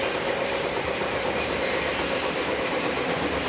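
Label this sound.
cutting machine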